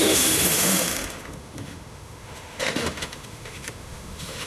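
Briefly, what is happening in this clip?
Work on the plastic underbody covers beneath a car.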